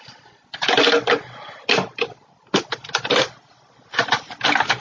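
Hard plastic parts of a toy crossbow clicking and clattering in the hands as it is handled and fitted together, in several short irregular bursts.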